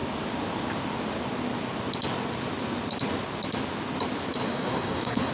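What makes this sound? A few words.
computer mouse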